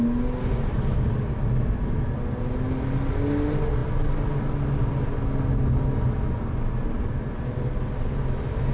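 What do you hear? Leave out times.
Porsche 911 Carrera 4S (997.2) 3.8-litre flat-six with sport exhaust, heard from inside the cabin over steady road noise. Its pitch rises in several pulls through the gears.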